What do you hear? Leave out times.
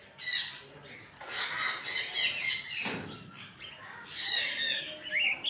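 Sun conures squawking.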